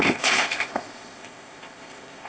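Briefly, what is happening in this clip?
Small clicks and taps of a screwdriver and fingers against the plastic and metal parts of a Sanyo VTC-M20 Betamax loading mechanism as a new rubber belt is worked onto the motor spindle.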